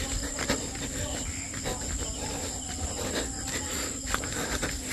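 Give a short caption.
Steady high chirring of crickets at night, with irregular soft knocks of footsteps on grass and the phone being handled.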